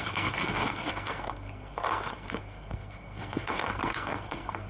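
Paper bag of powdered sugar crinkling as it is tipped and poured into a metal mesh sieve, then a few sharp clicks: one about two seconds in and a quick cluster near four seconds.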